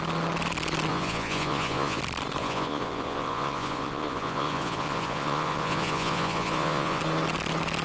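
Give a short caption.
Kawasaki KSR110 single-cylinder four-stroke, bored out to 185 cc with a four-valve head, running hard at high revs through a lap.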